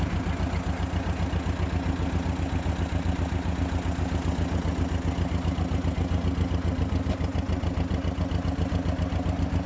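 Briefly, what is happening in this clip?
Tractor diesel engine running steadily with a rapid, even throb, driving a hydraulic log splitter through its hoses.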